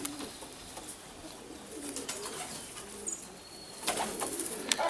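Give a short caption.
Domestic diving pigeons cooing, several overlapping low coos.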